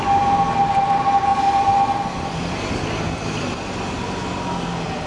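A steady two-note warning tone held for about three seconds, then fading, over the low, steady running of heavy diesel construction machinery.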